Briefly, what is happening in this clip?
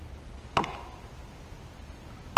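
Axe chopping into the trunk of a large standing tree.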